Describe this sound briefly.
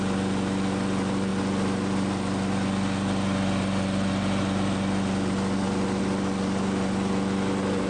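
Makita PLM4621N2 petrol lawnmower's four-stroke engine running steadily at a constant speed.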